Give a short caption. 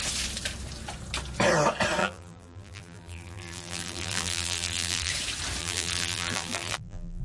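Water poured from a bucket onto a cloth over a person's face, splashing steadily in two long pours.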